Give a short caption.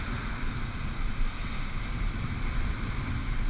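Strong wind buffeting the microphone in a heavy low rumble, over surf washing up the beach.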